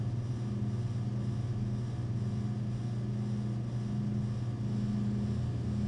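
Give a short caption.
Steady electrical hum and drone of drink vending machines' refrigeration and lighting, layered low hum tones.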